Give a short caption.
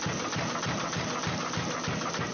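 Big Blu pneumatic power hammer striking a hot 1-inch round steel bar in rapid, even blows, drawing it down into a reverse taper.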